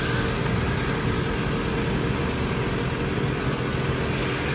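Car engine and tyre noise heard from inside the cabin, driving slowly on a dirt road: a steady low running sound with no sudden changes.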